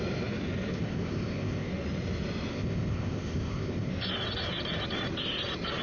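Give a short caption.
Double-stack intermodal freight train rolling past at close range.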